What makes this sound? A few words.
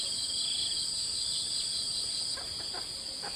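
insects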